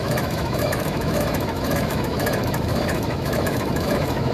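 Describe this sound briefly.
Small handheld blower running steadily, blowing air into a charcoal grill to fan coals that are burning poorly.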